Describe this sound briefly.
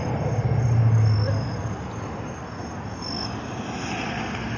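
Night insects, most likely crickets, chirping in a steady high-pitched pulsing chorus.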